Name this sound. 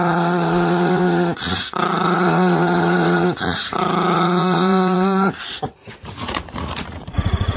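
dog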